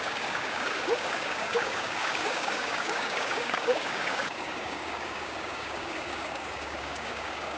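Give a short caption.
A shallow rocky stream running and gurgling over a low wall of stones.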